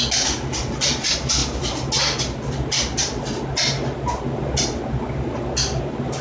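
Person chewing a mouthful of canned whole black beans: a run of short chewing sounds, about two a second.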